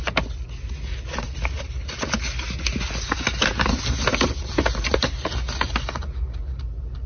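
Folded paper pamphlet rustling and crackling as it is handled, turned over and refolded, with a run of sharp paper crackles that stops about six seconds in.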